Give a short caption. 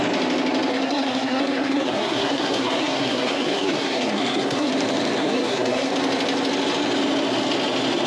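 Homemade Pullmax-style power hammer, driven through a salvaged truck rear-axle differential, running steadily with its dies striking rapidly on sheet metal as a dish shape is worked.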